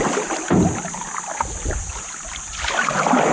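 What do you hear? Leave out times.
Canoe paddle strokes in calm river water.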